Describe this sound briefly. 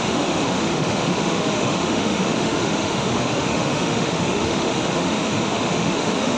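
Muddy flash-flood water rushing down a stream channel: a loud, steady rush of water.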